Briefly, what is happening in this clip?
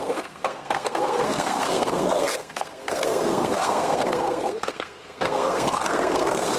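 Skateboard wheels rolling loudly on concrete ramps, broken a few times by short gaps and sharp knocks of the board on the concrete.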